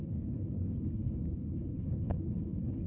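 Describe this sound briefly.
Airliner cabin noise over the wing of an Airbus A320-family jet climbing out after takeoff: a loud, steady low rumble of jet engines and rushing air.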